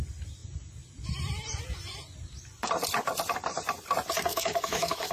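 Low rumble with a few animal bleats. About two and a half seconds in, a sudden fast clattering whir starts as the homemade fishing-line spool spins rapidly on its axle, paying out line.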